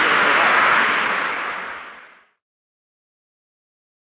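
Audience applause in an auditorium, steady at first, then fading out over about a second until it is gone about two and a half seconds in.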